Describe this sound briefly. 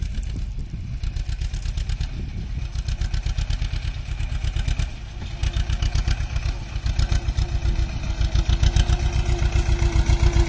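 Swaraj 724 XM tractor's two-cylinder diesel engine running as it drives past towing an air-blast orchard sprayer, with the sprayer's blower adding a hiss.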